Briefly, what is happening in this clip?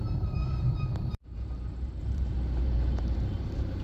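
Steady low rumble of a car driving on the road.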